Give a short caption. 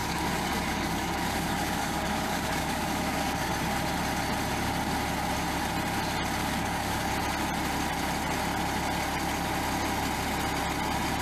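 International DT466 7.6L inline-six turbo diesel in a bucket truck, idling steadily.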